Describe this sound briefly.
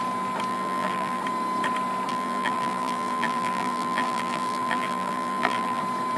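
RepRap 3D printer running a print, its stepper motors moving the hotend with a steady high whine. A few sharp clicks stand out.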